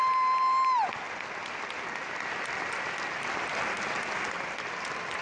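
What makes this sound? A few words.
audience applause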